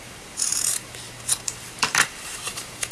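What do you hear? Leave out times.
Scissors snipping through canvas fabric at the corner of a covered board.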